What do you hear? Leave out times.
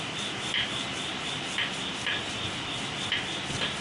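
Pencil lead touching and stroking drawing paper.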